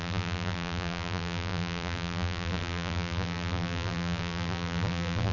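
Steady hiss and low hum of an old film soundtrack, with faint scattered ticks.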